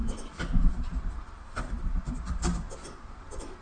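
Computer keyboard keystrokes and mouse clicks: a scatter of short, sharp clicks at uneven intervals over a low hum.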